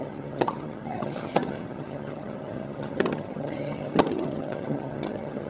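Tennis ball struck by racquets during a rally on a grass court: four short, sharp hits roughly one to one and a half seconds apart, over a faint background murmur.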